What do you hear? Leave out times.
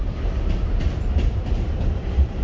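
New York City subway train (an Astoria-line N train) pulling out of an elevated station, its motors whining upward in pitch as it gets under way.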